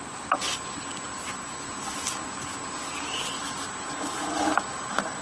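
A single sharp knock about half a second in and a softer one about four and a half seconds in, over a faint steady background.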